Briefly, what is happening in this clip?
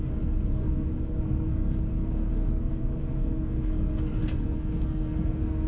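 An engine running at a constant speed: a steady low rumble with an unchanging hum that holds throughout.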